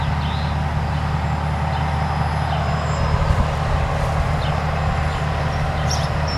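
A steady low mechanical hum, like a distant motor or engine running, with a few faint bird chirps about five and a half seconds in.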